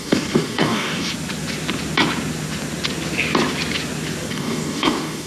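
Tennis ball struck back and forth by rackets in a baseline rally on a hard court: sharp pops about every second and a half, with lighter ball bounces between them, over a faint crowd murmur.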